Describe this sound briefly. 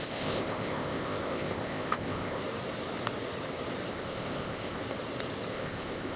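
Floodwater rushing over a weir and down a concrete channel: a steady rush of water.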